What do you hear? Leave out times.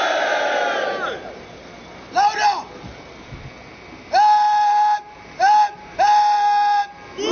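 Parade-ground shouting.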